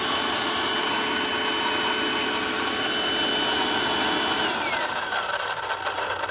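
Milwaukee M18 wet/dry vac motor and fan, wired around the circuit board, running with a steady high whine, then switched off about four and a half seconds in and winding down with a falling whine. The owner calls it a little noisy and is unsure whether that is normal or a bearing.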